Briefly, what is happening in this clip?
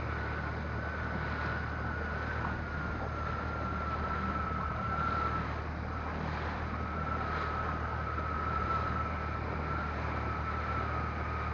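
Outboard motor on an inflatable boat running steadily under way, a constant low drone over the rush of water along the hull.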